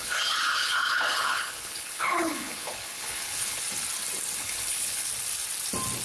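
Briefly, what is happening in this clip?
Sliced hot dogs sizzling in hot oil in a nonstick frying pan.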